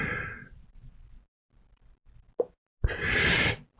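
A person's breath close to the microphone: a short breathy exhale at the start, a small click a little past halfway, then a longer, louder breath that swells and cuts off near the end, with near silence in between.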